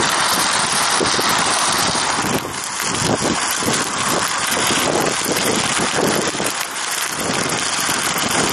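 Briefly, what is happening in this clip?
Bicycle tyres rolling over a gravel road: a steady crunching hiss with many small clicks and knocks.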